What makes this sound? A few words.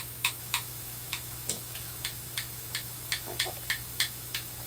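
game controller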